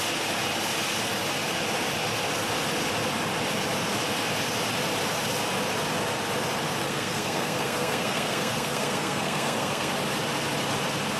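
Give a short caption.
Jet engines of a Boeing 737 running at taxi power close by: a loud, steady hiss with a high whine.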